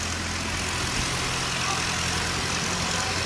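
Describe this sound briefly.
Inboard engine of a long-tail cargo boat running steadily under heavy load as it pushes upstream through a sluice gate against a strong current, growing louder as the boat comes alongside, over the hiss of rushing water.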